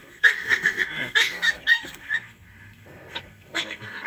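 Puppies eating together from a metal bucket, giving short yips in the first two seconds, followed by a few scattered sharp clicks and knocks.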